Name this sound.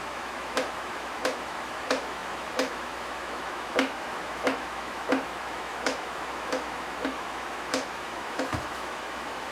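cat tail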